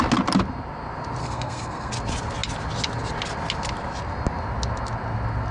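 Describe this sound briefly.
Clicks and metallic clinks of a hand crimping tool being worked on a wire terminal on 12-gauge wire.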